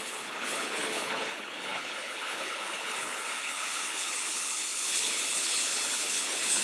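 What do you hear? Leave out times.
Long freight train of container and tank-container flat wagons rolling past: a steady rumble and rattle of steel wheels on rail, with clatter over rail joints and a thin wheel squeal at times.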